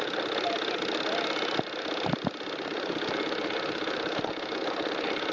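Steam locomotive running with a steady, fast mechanical beat, and a few sharp knocks about two and a half seconds in.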